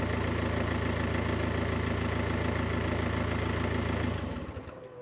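VW Crafter van's diesel engine idling steadily, running again after a new timing belt was fitted, then switched off about four seconds in, its sound dying away over the last second.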